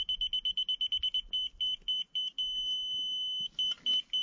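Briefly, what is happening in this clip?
Laser level receiver on a grade rod beeping with one high-pitched tone.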